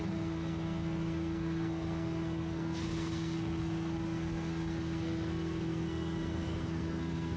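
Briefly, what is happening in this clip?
Heavy diesel machinery running steadily.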